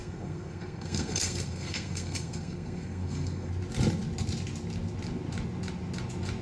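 Folding hand fan being spread open and handled, its ribs giving a series of light clicks and rustles, with a soft thump about three and a half seconds in.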